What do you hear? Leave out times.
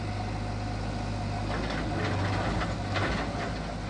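JCB 3DX backhoe loader's diesel engine running steadily as its backhoe arm knocks down a brick wall, with sharp knocks and clatters of falling bricks.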